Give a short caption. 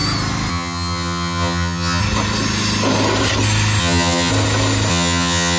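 DeWalt cordless drill spinning a wire wheel brush against the mower deck frame, scrubbing off paint and dirt. The motor runs steadily.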